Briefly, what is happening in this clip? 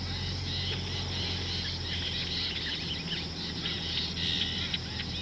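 Outdoor bush chorus: many birds chirping and calling in a dense, continuous patter over a steady high-pitched insect drone.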